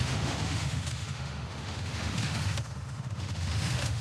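Four-man bobsleigh running down an ice track at about 115–120 km/h: a steady, loud low rumble of the sled's runners on the ice, with a hiss above it.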